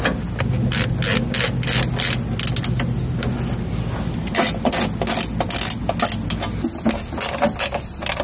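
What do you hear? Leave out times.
Ratcheting screwdriver clicking in quick runs of sharp ticks as screws are driven into the sheet-metal shroud of a tractor.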